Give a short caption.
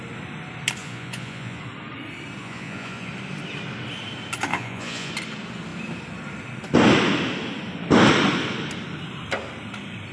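Workshop clatter of steel hand tools on a rubber conveyor belt during splicing.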